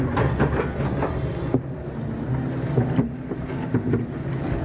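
Kato crawler excavator's diesel engine running steadily, heard from inside the cab, with scattered knocks as the bucket works wet mud.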